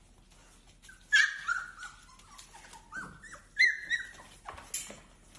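Dog whining and yipping: a run of about eight short, high-pitched whines that fall in pitch, starting about a second in.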